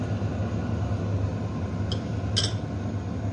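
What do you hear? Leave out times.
A metal utensil clinking against cookware.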